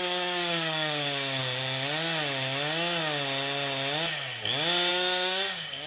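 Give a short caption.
Stihl MS 361 two-stroke chainsaw cutting into a standing tree trunk, its engine pitch wavering up and down as the chain loads and clears in the cut.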